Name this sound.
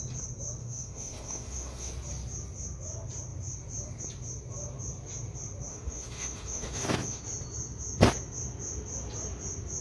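cricket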